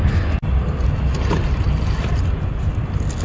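Radio-controlled rock crawler's brushed motor and drivetrain creeping the truck down a steep rock face on drag brake, a low, steady rumble.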